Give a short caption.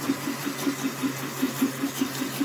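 Electric countertop blender motor running on milk, sugar and cocoa.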